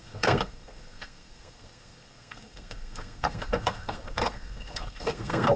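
Small clicks and knocks of wires and connectors being handled inside an aluminium box while hooking up to a battery: one sharp click about half a second in, then a run of small clicks and rattles in the second half.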